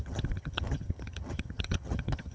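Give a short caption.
A cat's paws crunching and scraping on gravel as it walks, picked up very close by a camera strapped to the cat.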